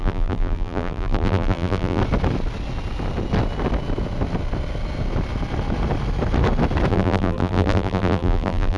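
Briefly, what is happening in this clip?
Loud wind rush over the camera microphone mixed with the BMW K1200R Sport's inline-four engine running at road speed.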